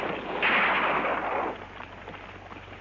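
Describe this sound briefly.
Heavy, continuous gunfire from a film battle scene, with many rifle and pistol shots overlapping into a constant din.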